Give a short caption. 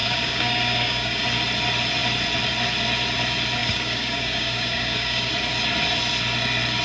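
Shortwave static and hiss from a Norelco Bi-Ampli tube radio's speaker as the dial is swept slowly between stations, with a low hum and a few faint held whistles under the steady noise.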